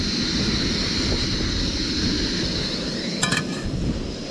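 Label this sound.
gas burner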